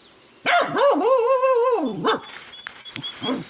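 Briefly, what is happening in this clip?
Pembroke Welsh Corgi giving about eight drawn-out, howling barks.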